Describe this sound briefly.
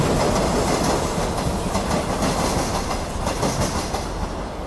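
Korail Class 311000 electric multiple unit running along the adjacent track close by, a steady rumble with regular clickety-clack of wheels over rail joints.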